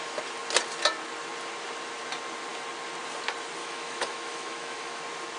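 A few short, sharp clicks and knocks as an opened CB radio's metal chassis is handled and lifted off the workbench, the loudest two about half a second in. A steady hum with a faint even tone runs underneath.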